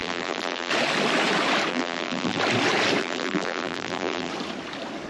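Sea water lapping and splashing against shoreline rocks, a steady wash with a few sharper splashes in the middle that fades slightly near the end.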